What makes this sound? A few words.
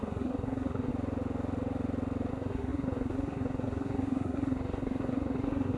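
motorcycle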